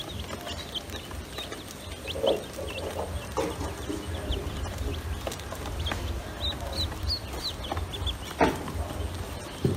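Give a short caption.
Ducklings and chicks peeping faintly and continually, with a few soft knocks in between.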